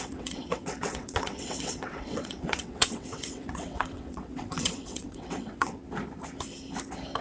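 Block of cheddar cheese being shredded on a metal box grater: a faint run of irregular scraping strokes, with one sharper click about two and a half seconds in.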